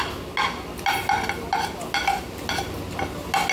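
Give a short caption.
Metal cutlery clinking and scraping against a plate as fried rice is scooped up.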